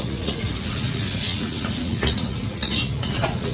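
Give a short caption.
Vegetables sizzling in a hot wok as they are stir-fried, the metal ladle scraping and clanking against the wok.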